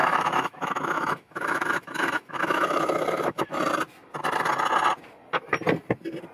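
Steel scriber scratching layout lines into a forged carbon-steel tanto blade, in a run of short strokes of half a second to a second each. Scattered light ticks and taps follow near the end.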